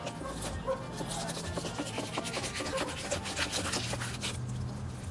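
Fillet knife slicing the skin off a red snapper fillet, its blade scraping along a plastic cutting board: faint, irregular rubbing with many small scrapes.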